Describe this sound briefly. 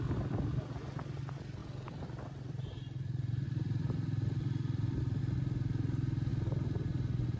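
Motorcycle engine running while riding.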